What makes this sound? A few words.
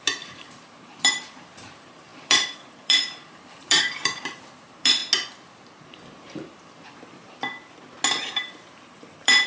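spoon and bowl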